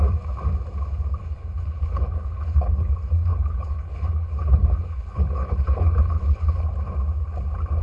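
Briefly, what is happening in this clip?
Wind buffeting the microphone in a steady low rumble, with water rushing and splashing past the hulls of a small sailing trimaran under way.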